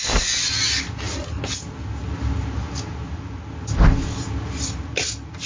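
A loud hiss for about the first second, then hands rubbing and patting a freshly shaved face, with scattered short brushing strokes and a dull thump about four seconds in.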